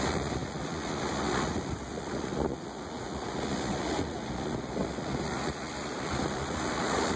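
Ocean surf breaking and washing over shoreline rocks: a continuous rush of water that swells and eases as each wave comes in. Wind buffets the microphone, adding a low rumble.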